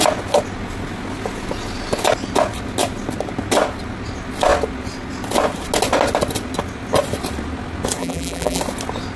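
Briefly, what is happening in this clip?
Kitchen knife slicing a red onion on a plastic cutting board.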